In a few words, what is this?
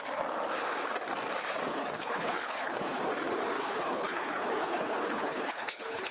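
skateboard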